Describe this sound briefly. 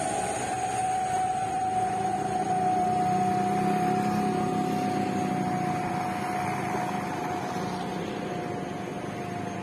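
Diesel trucks labouring up a steep grade.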